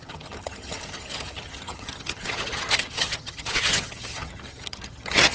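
Newspaper pages rustling and crinkling as they are turned and folded, in uneven bursts, with the loudest rustle shortly before the end.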